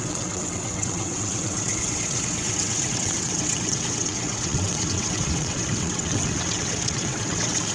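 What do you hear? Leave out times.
Water trickling and lapping around a small boat on a river, with a steady high hiss over it.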